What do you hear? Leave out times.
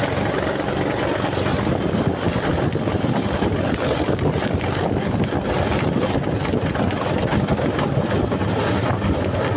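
Engine of a home-built motor rail trolley running steadily under way at about 20 km/h, with its wheels rolling over the rails.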